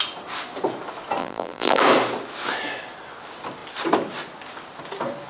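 Workshop knocks and clanks of hard objects being handled and set down, with the loudest clank about one and a half seconds in, ringing briefly.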